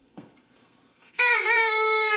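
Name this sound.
whistle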